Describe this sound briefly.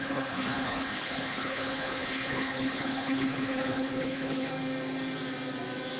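A pack of racing snowmobiles skimming across open water at full throttle, their engines loud and held at a steady high pitch.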